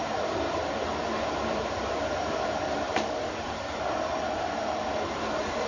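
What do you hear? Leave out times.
Dyson vacuum cleaner running steadily, its bare wand tube sucking dust and debris off a carpet.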